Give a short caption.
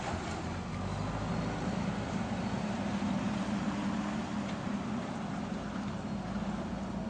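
JCB 3DX backhoe loader's diesel engine running under load.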